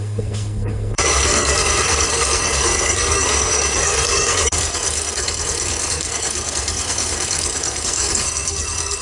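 KitchenAid stand mixer switching on about a second in and running steadily, its wire whisk whipping egg whites to a foam.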